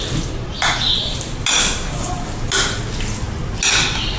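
A spoon knocking and scraping against a container as chicken filling is emptied out of it into a bowl: four short sharp taps about a second apart, the last the loudest.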